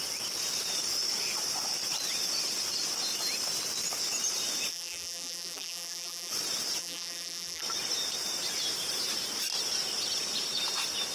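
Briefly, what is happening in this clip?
Corned beef, onions, mushrooms and tomatoes sizzling and crackling in a frying pan over a hissing gas camp stove.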